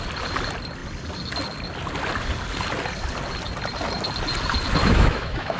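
Wind blowing across the microphone and small waves lapping at the muddy river bank, with a stronger gust about four and a half seconds in.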